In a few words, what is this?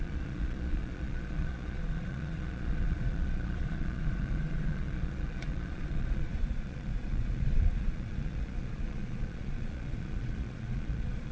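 car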